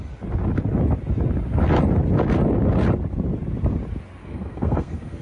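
Storm-force wind buffeting the microphone in gusts, a heavy low rumble that swells loudest about one and a half to two and a half seconds in.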